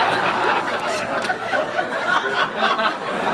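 Studio audience laughing and chuckling over a murmur of diners, with a few light clicks about a third of the way through.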